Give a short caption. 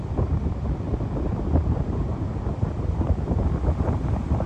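Ocean surf breaking offshore and washing up a flat sand beach: a steady rush of water with many small crackles, under a low rumble of wind on the microphone.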